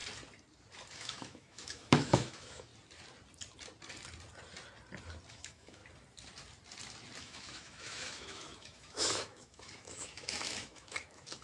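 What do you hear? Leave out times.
A man eating noodles and chicken lollipop with his fingers, heard close up.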